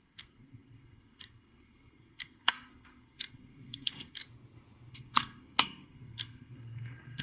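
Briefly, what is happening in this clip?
Small plastic quartz alarm clock being handled, with its AAA battery fitted.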